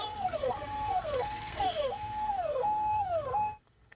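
Emergency vehicle siren sounding a repeating wail: a held high note that slides down in pitch, about every two-thirds of a second, over low vehicle engine rumble. It cuts off abruptly near the end.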